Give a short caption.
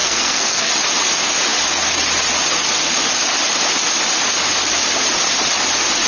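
Small waterfall splashing down over rocks.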